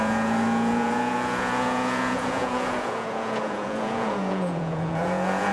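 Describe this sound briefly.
Citroën Saxo rally car's engine heard from inside the cabin at stage pace, the revs climbing and dropping again and again through gear changes.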